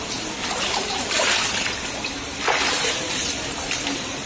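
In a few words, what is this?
wading footsteps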